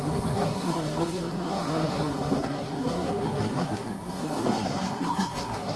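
Vintage electric tram car, one of the original 1904 Sintra Tramway cars, running along the street rails, heard from aboard. There is a steady rumble of wheels and running gear, with clicking from the wheels over the track that comes and goes.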